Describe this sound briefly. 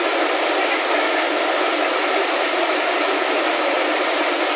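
Waterfall: water falling and rushing with a steady, even noise.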